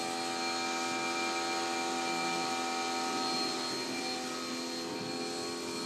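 Electric pressure washer running, its motor holding a steady pitched hum under the hiss of the water jet spraying onto a car's carpet.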